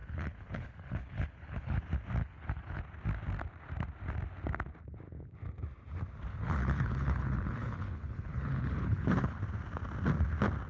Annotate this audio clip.
Sound effects > Other
I used the Jez Riley French 'Ecoutic' contact microphone with probe to record the probe moving along the outside of an orange.
Contact, friction, Mic, movement, Scratch, scrathing